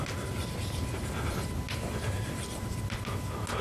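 Chalk writing on a blackboard, faint: light scratching with several sharp taps as the chalk strikes the board.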